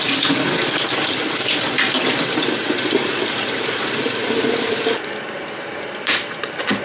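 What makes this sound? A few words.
water tap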